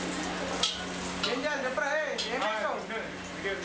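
Metal ladle stirring and scraping in a hot wok, with oil sizzling and a few sharp clinks of metal on metal. A voice calls out briefly in the middle, over a steady low hum.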